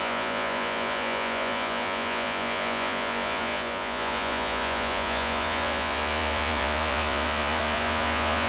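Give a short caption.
Amtrak F59PHI diesel-electric locomotive pulling out and rolling slowly past.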